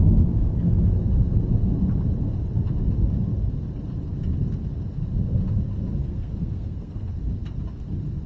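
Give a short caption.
Rolling thunder from a summer thunderstorm.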